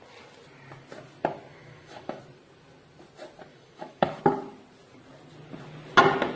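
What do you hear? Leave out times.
Hands kneading maize-flour dough in a dish.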